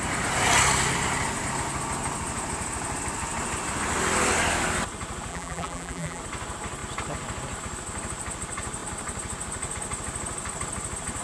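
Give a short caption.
Motorcycle engine idling with a steady fine pulse.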